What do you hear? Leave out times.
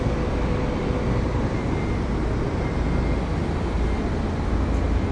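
Steady outdoor city background noise: a continuous low rumble with a hiss above it and a faint steady hum.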